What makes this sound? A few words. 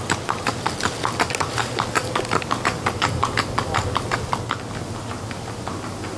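horse hooves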